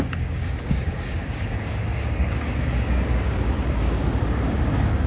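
Hands rubbing and smoothing a wet vinyl stripe decal onto a truck's painted cab door, a steady scuffing hiss over a low rumble, with a couple of short clicks just after the start.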